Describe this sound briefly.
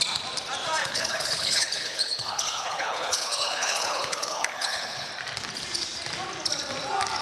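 Basketball game in a sports hall: the ball bouncing on the court among short impacts, with players' voices calling and shouting throughout.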